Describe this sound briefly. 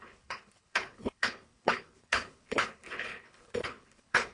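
Blacksmith's hand hammer striking a hot steel axe head on an anvil. A few scattered blows come first.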